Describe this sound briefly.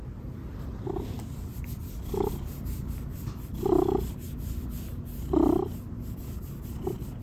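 Domestic cat purring right against the microphone.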